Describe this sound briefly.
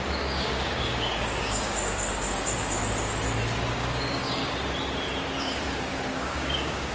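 Small birds chirping now and then, short high calls over a steady background hiss and low rumble.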